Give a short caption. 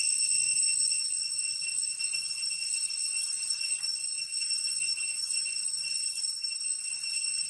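Cicadas in the forest trees buzzing in one continuous, steady high-pitched drone.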